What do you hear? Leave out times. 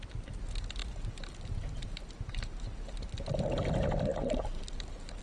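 Scuba diver breathing through a regulator underwater.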